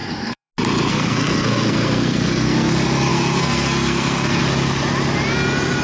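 An engine running steadily, coming in abruptly after a brief dropout less than a second in and slowly fading towards the end.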